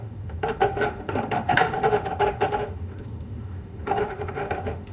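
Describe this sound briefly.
Small plastic dolls scraping and clattering in a plastic dish with a little water, in several short bursts.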